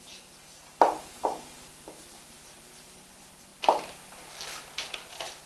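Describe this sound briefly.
Marker writing on a whiteboard: a few short, sharp strokes and taps.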